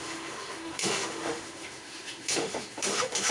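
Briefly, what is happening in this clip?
Steel spatula stirring a cabbage and potato curry in a non-stick kadai, clinking and scraping against the pan a dozen or so times. Underneath is the bubbling of water just added to the hot pan.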